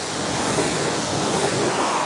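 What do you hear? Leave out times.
High-pressure water jet from a BTALI 4 HP commercial pressure washer, green medium-spread nozzle, hissing steadily as it blasts against a car's body panels and splashes off them.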